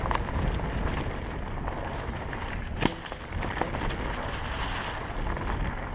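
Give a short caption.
Wind buffeting a helmet camera's microphone as a mountain bike descends a rough dirt trail, with the tyres rolling over dry leaves and stones. Scattered rattles and knocks from the bike over bumps.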